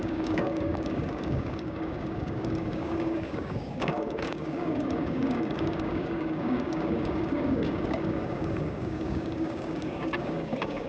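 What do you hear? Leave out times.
Fat-tyre bike rolling fast over cobblestones, heard from a camera mounted beside the knobby rear tyre.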